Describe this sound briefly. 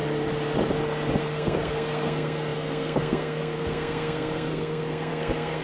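Motorboat engine running steadily under way, with water rushing along the hull and wind on the microphone.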